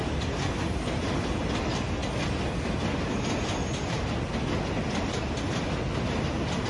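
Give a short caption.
Subway train running on rails.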